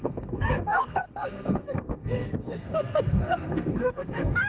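People laughing, in gleeful, excited bursts with a quick rising-and-falling squeal about four and a half seconds in.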